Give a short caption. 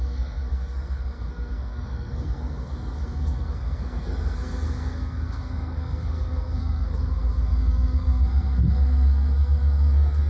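Distant rumble of approaching Norfolk Southern GP60 diesel locomotives (EMD V16 two-stroke engines), a steady low drone that slowly grows louder as the train draws near.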